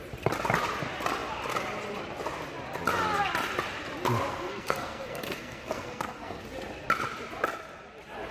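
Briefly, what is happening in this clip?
Pickleball paddles popping the plastic ball in scattered sharp clacks from this and neighbouring courts, over background chatter of players and spectators echoing in a large indoor hall.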